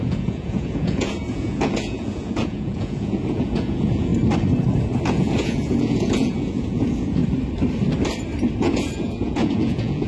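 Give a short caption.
Bangladesh Railway intercity passenger coaches rolling slowly past close by: a steady rumble of wheels on rail, broken by irregular sharp clacks as the wheels cross rail joints.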